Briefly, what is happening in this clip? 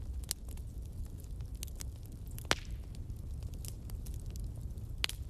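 Chicken dry roast frying in a pan as it is stirred with a spatula: scattered crackles and sharp clicks over a steady low hum.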